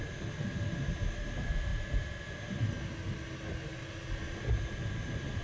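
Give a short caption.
Fishing boat's engine running steadily with a thin whine, while wind gusts buffet the microphone.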